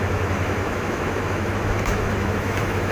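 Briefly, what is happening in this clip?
Packing tape on a cardboard box being scored and slit with a small hand tool: scattered scratches and clicks.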